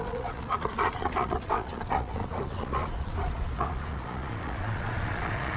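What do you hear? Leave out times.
Giant Schnauzer panting and scuffling.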